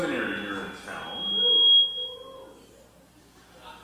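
A man's voice for about a second, then a single high-pitched steady tone that swells and fades out over about a second and a half: PA microphone feedback whistling.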